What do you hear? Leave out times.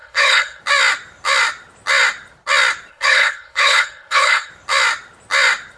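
Crow cawing.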